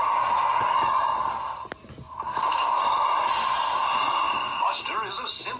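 Two long hisses of steam, each about two seconds, with a short gap between them. A man's narration starts near the end.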